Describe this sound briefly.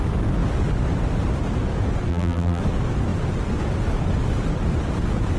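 Wind buffeting the microphone.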